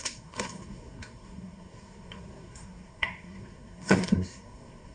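Newspaper rustling and crinkling as it is pressed down by hand over a cooking pot to seal it for dum, with scattered light clicks and a louder double knock about four seconds in.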